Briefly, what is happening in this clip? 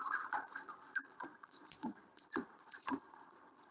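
Rapid, irregular clicking and rattling, like fast typing, over a faint steady hum.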